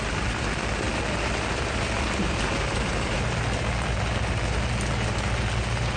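Steady rain falling as an even hiss, with a low steady hum underneath.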